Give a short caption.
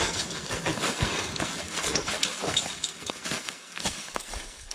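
Footsteps crunching through dry leaf litter as a steel winch cable is dragged along the forest floor, pulled out by hand from a skidder's winch: a dense, irregular crackle and rustle.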